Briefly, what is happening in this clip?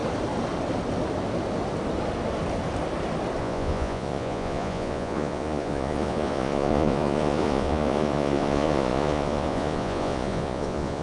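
Choppy inlet water surging and breaking, with wind buffeting the microphone and a Tiara 2700 sport-fishing boat running through the waves.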